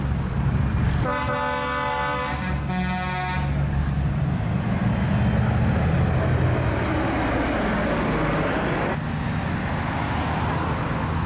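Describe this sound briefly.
Heavy trucks driving past with engines running, sounding their air horns.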